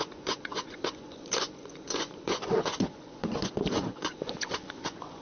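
A person chewing and biting food close to the microphone: irregular moist clicks and small crunches, several a second.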